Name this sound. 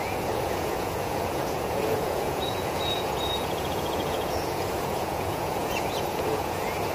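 ambient noise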